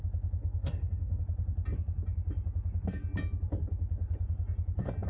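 Off-road vehicle engine running at low speed with a steady low pulsing, with occasional knocks and rattles as the vehicle works through snow.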